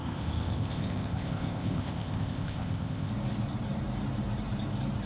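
Engines of a 1971 Oldsmobile Cutlass and a 1968 Chevrolet Chevelle idling steadily side by side, an even low-pitched drone.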